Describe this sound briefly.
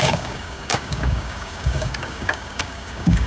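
A few light clicks and knocks of bolts and tools being handled.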